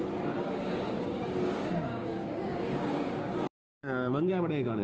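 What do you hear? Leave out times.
Indistinct talking throughout.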